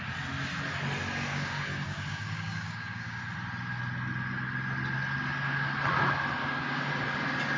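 A steady mechanical hum with a thin high whine running through it, with no sharp knocks.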